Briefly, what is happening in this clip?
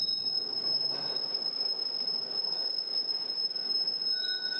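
Sunderland Corporation Tramways No.16 electric tram passing on its rails, its wheels giving a steady high squeal.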